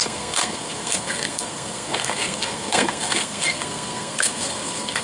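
Light handling clicks and taps from a cardboard wheel-and-axle model and sticky tape being worked by hand: about a dozen short, sharp clicks scattered irregularly, with a faint steady hum underneath.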